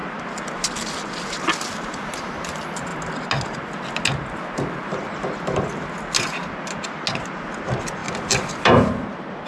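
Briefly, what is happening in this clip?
Hand tools clinking and knocking against metal as wrenches and sockets are picked up and set down on a dozer track during a hydraulic cylinder rebuild. The clinks are scattered and irregular.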